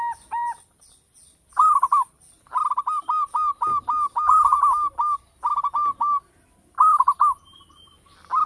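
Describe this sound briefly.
Local-strain zebra dove (perkutut) singing.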